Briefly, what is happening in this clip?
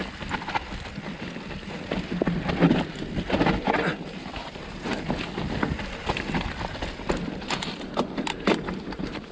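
Trek Slash 8 full-suspension mountain bike descending a wet, muddy trail: tyres rolling over dirt and rock, with irregular knocks and rattles from the bike.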